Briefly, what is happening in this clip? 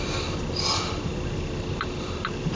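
Empty autorack freight cars rolling past, heard from inside a car.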